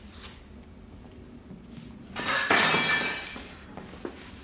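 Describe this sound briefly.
Glass breaking.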